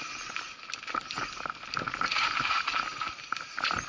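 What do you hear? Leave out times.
Mountain bike ridden slowly over a rough dirt trail, rattling and clattering, with frequent irregular sharp knocks as it goes over bumps. Brief high squeaks come and go a few times.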